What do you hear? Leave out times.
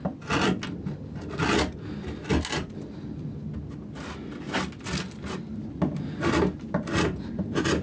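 Gouge cutting into a spruce cello top while roughing out the arching.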